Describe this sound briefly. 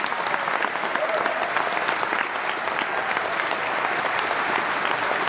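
Concert audience applauding, steady and sustained, with a few voices calling out from the crowd.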